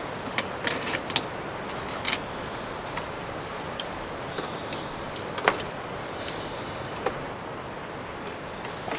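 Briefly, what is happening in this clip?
Scattered light clicks and knocks, as of objects being handled, over a steady outdoor hiss.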